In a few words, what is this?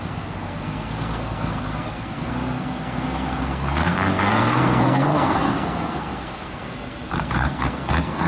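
4x4 engine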